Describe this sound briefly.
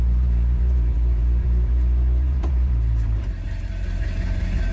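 Chrysler 383 big-block V8 with a new exhaust, a deep rumble heard inside the pickup's cab as the truck drives off and cruises.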